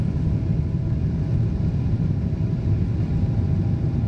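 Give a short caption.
Jet airliner's engines at takeoff power, heard from inside the cabin during the takeoff roll and climb-out: a loud, steady low roar, with a faint tone above it that comes and goes.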